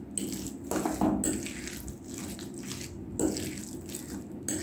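Metal spoon mixing cooked rice with curd in a ceramic bowl: soft, irregular squishing and scraping, with a few light taps of the spoon against the bowl.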